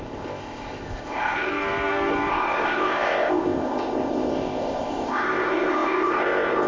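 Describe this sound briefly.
A train running, with rattling and clicking from the carriages.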